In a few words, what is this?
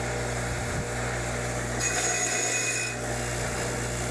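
bench grinder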